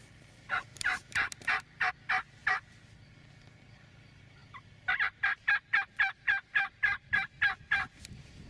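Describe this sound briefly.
Turkey yelping.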